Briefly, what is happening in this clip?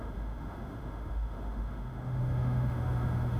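A golf club striking a ball on a short chip shot.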